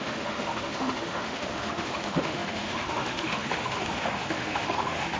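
Water running and gushing steadily into koi holding tanks, an even rushing hiss.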